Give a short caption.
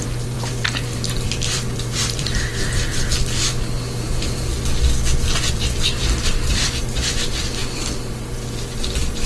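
Close-up mouth sounds of chewing and biting roast pork (pernil) with rice and beans, mixed with clicks of a plastic fork scraping an aluminium foil tray.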